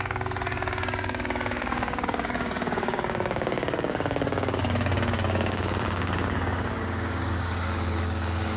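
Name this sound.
vehicle engine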